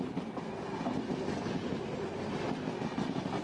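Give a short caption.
Passenger coaches of a long train rushing past close by at speed: a steady rolling rumble of steel wheels on rail, broken by many sharp clicks and clatters as the wheels run over rail joints.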